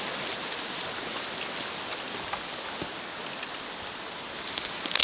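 Rushing whitewater of a river rapid: a steady hiss of churning water that eases slightly, with a few sharp knocks just before the end.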